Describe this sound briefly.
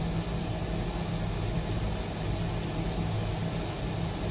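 Steady low droning hum of a motor running, even throughout, with a faint hiss above it.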